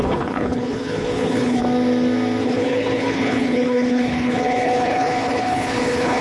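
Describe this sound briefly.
Ferris stand-on mower's engine running steadily under load while mowing, blades cutting grass.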